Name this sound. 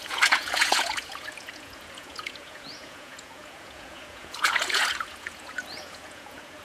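water splashing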